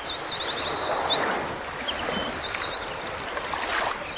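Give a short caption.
Outdoor nature ambience: small birds chirping and trilling in quick, high runs over a steady hiss.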